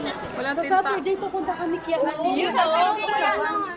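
Chatter: several people talking at once.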